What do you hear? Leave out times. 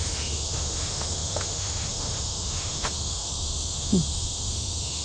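Steady, high insect chorus of crickets or similar insects, with soft footsteps through leaf litter along a woodland trail.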